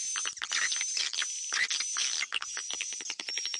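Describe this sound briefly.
Swiftlet lure-call recording: dense, rapid twittering and clicking of swiftlet calls, the 'tarik' (attraction) and 'inap' (roosting) sounds mixed in stereo, with a thin steady high tone running through it.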